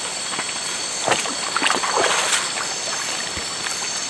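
A few splashes and sloshes of water between about one and two and a half seconds in, over a steady high buzzing chorus of night insects.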